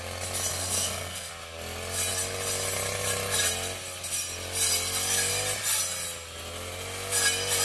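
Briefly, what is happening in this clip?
Powercat PCMF52 two-stroke brush cutter running under load, revving up and down in repeated surges as its head cuts through weeds and brush.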